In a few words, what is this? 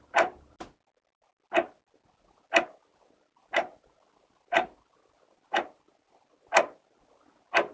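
clock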